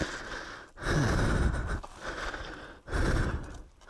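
A person panting heavily, with loud breaths in and out about every two seconds, out of breath from hard physical effort.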